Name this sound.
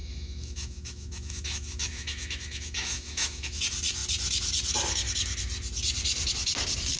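charcoal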